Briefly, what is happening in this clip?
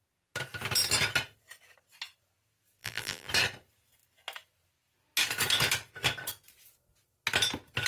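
Wooden spoons, spatulas and metal ladles being dropped and set into ceramic utensil crocks, clattering and clinking against the pottery.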